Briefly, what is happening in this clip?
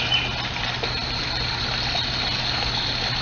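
Backyard koi pond water trickling steadily, with a constant high whine underneath.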